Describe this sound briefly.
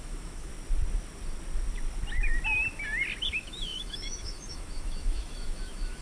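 Nature ambience.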